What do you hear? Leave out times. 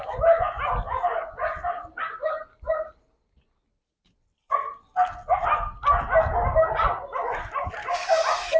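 A dog barking, yipping and whining in quick repeated calls.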